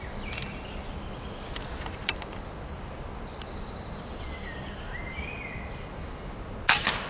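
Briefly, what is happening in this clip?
A single air rifle shot.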